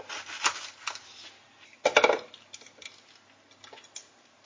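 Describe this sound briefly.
Kitchen work: a few scattered knocks and clicks.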